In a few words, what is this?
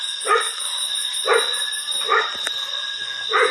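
dog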